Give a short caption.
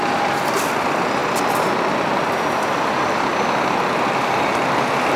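Steady noise of river water and a tugboat engine.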